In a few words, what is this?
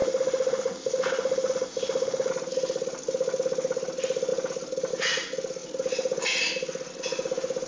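vortex mixer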